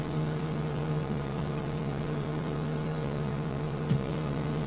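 Steady electrical mains hum with a low hiss, and one brief click about four seconds in.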